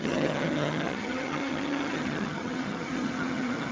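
Countertop blender motor running, crushing ice and chunks of fruit into a smoothie. It is steady and loud, its motor pitch sagging and wavering a little in the first couple of seconds before settling.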